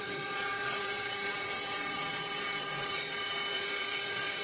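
CNC wood router spindle running with a steady whine of several held pitches, its tapered engraving bit cutting a relief into wood with a rasping noise underneath.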